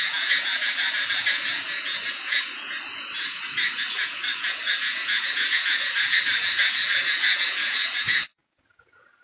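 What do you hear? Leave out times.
Night chorus of frogs and insects: dense, fast-pulsing calls under a steady high trill.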